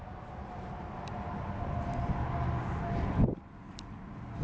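A 2014 Hyundai Elantra Limited's driver's door shut with a soft thunk about three and a half seconds in, after rustling as the person climbs into the seat. With the door closed the outside noise drops away in the cabin, and a smaller knock follows near the end.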